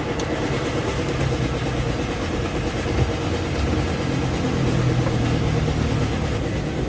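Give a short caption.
A steady low mechanical rumble, with a few light clicks and knocks of plastic dashboard parts being handled.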